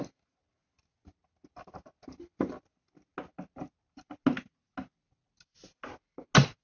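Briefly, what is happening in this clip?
An old knife tip turning tiny screws out of a CD/DVD drive's sheet-metal case: irregular metal-on-metal clicks and scrapes.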